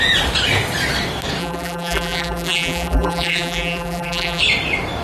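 Rosy-faced lovebirds chirping: short, high-pitched calls coming in little bunches several times, with brief gaps between them.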